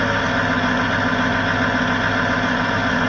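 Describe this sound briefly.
Ig-Max 1607 500W PC power supply running.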